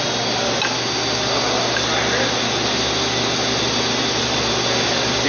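Steady hum and whir of kitchen ventilation running in the background. A light click about half a second in comes as metal tongs set food onto a plate.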